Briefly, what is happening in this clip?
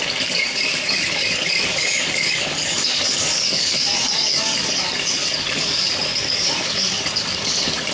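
Continuous high-pitched chirping, with many short calls overlapping, and an occasional louder tap.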